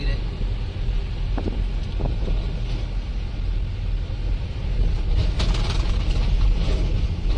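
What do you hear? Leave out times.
Mahindra Bolero pickup driving, heard from inside the cab: a steady low engine and road rumble.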